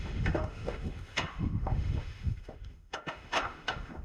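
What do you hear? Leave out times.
Steel pin and bracket parts of an applicator gauge wheel clinking and knocking as the pin is worked into the bracket holes, several separate knocks, over a steady low rumble.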